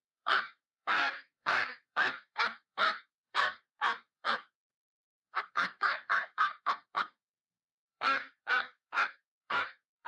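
A duck quacking: loud, repeated quacks about two a second, in runs broken by short pauses about four and a half and seven and a half seconds in, the middle run faster.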